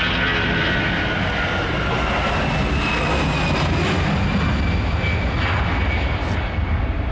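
Jet airliner's engines running, a steady loud rumble with a high whine that slowly falls in pitch.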